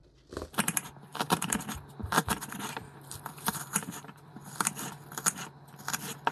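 Kitchen knife cutting an onion on a ceramic plate: quick, irregular clicks of the blade hitting the plate several times a second, starting about half a second in.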